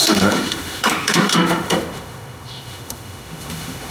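Vise grip locking pliers clicking and clanking against steel as they are fitted onto the nut under a riding mower's deck-belt tensioner pulley: a short cluster of sharp metallic clicks about a second in, then quiet handling.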